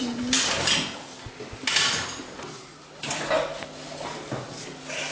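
Rustling and light clattering from a wheelchair user shifting and handling things beside a toilet, in about four separate bursts, in a small tiled bathroom.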